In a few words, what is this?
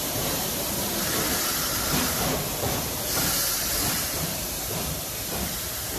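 steam locomotive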